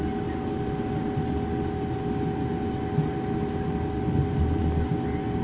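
A passenger train running at speed, heard from inside the carriage: a steady low rumble of the wheels on the track under a constant droning hum, with a few light thumps in the second half.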